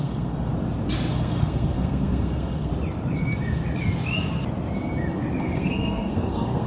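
Small birds chirping in short, scattered calls over a steady low street rumble.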